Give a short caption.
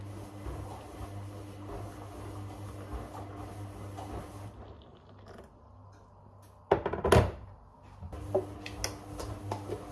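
Scattered small clinks and knocks of household objects being handled, over a steady low electrical hum.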